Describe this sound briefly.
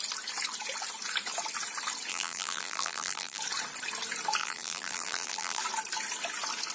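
Water from a small pump-fed cement tabletop waterfall fountain, trickling and splashing steadily as it spills over the rock ledges into a stone-filled basin.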